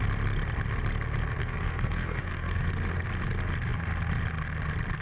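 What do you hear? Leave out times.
Dual-sport motorcycle engine running steadily while riding along a dirt road, mixed with a steady low rumble of road and wind noise.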